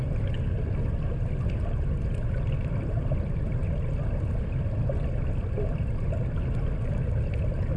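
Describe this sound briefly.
Muffled, steady low rumble of river water moving past a submerged GoPro's waterproof housing.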